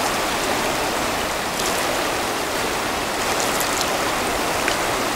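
River water running steadily, an even noise with a few faint ticks or small splashes.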